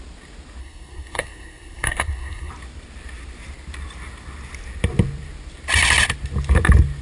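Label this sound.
airsoft gun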